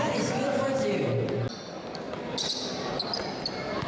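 Basketball game on an indoor court: voices and crowd for the first second and a half, then a sudden drop. After that, a few short, sharp sounds of sneakers squeaking and the ball bouncing on the gym floor.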